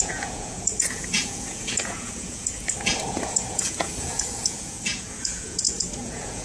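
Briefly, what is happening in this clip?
Geiger-counter dosimeter clicking at irregular, random intervals, each click short and sharp, as it registers radiation counts.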